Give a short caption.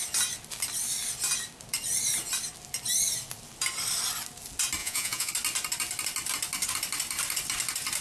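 Egg sizzling on a hot steel teppanyaki griddle, with a metal spatula scraping and tapping on the steel.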